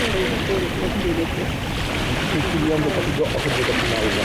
Dun Laoghaire, Co. Dublin, Ireland - Dun Laoghaire
Recorded on the pier in Dun Laoghaire. Fisherman, kids and a beautiful late afternoon